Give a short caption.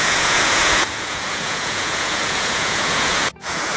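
Moara Dracilor waterfall rushing, a loud, steady roar of falling water.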